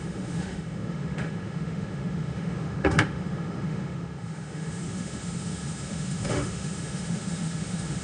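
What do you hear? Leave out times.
Curry gravy sizzling and simmering in a nonstick frying pan while a spatula stirs and scrapes through it, over a steady low hum.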